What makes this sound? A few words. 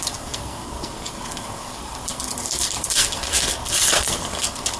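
foil wrapper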